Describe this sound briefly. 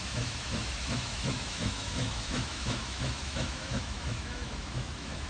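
NSWGR 36 class 4-6-0 steam locomotive 3642 pulling away: a loud hiss of steam from its cylinder drain cocks.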